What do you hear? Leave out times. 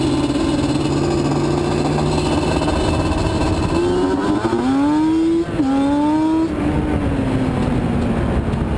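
Yamaha Banshee's twin-cylinder two-stroke engine running under way on a Trinity 2-1 single-carburettor setup that is being tuned.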